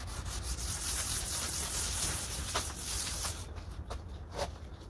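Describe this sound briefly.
A pad rubbing back and forth over a white oak table top as finish is wiped on.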